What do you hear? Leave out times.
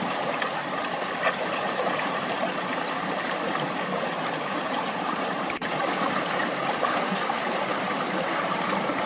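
Shallow rocky stream running over boulders: a steady, even rush of water.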